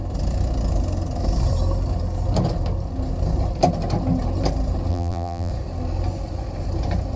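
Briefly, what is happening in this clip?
Diesel engines of a JCB 3DX backhoe loader and a Mahindra tractor running steadily as the tractor pulls a trailer loaded with soil. Occasional sharp knocks come through.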